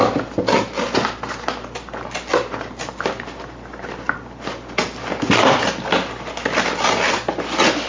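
Cardboard toy box being opened by hand: the end flap prised and pulled back and the cardboard torn, in irregular rustles, scrapes and clicks, loudest about five and a half seconds in.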